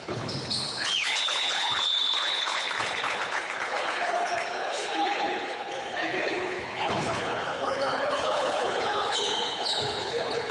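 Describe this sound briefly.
Live basketball game sounds in an echoing gym: a basketball bouncing on the wooden court, with players and bench calling out throughout and scattered sharp knocks and squeaks.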